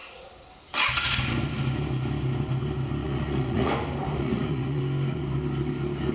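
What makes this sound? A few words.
motorcycle engine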